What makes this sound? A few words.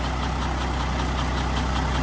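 diesel engine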